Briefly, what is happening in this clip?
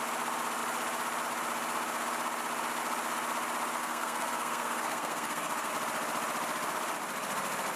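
MAYA dual-needle multi-head embroidery machine running, its needles stitching in a fast, dense rhythm over a steady motor whine that shifts pitch now and then.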